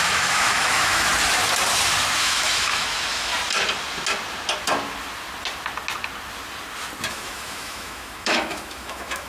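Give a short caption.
Scattered sharp metallic clicks and knocks from a wrench and nuts on the wood chipper's chute bolts as they are undone.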